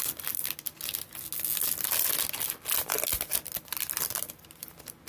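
A 2020 Bowman Chrome baseball card pack's wrapper being torn open and crinkled by hand, in a run of irregular crackles, loudest about two seconds in.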